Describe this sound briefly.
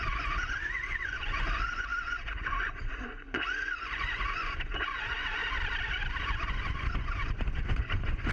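Traxxas Rustler RC truck driving fast with its motor and drivetrain whining, the pitch rising and falling with the throttle, over the rumble of its tyres on pavement and grass. The sound drops out briefly a few times when it lets off.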